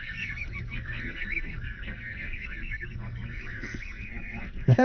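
Canada goose goslings peeping continuously, a chorus of many quick high chirps, with one loud short honk from an adult goose about four and a half seconds in.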